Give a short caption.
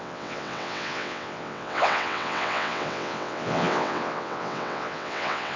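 Rough sea.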